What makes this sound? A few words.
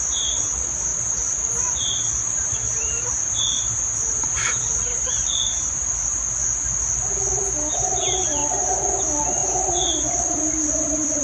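howler monkey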